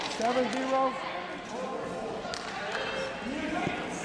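Voices shouting in bursts in a large hall, with no clear words, and a few sharp knocks. The loudest knocks come about two and a half seconds in and just before the end.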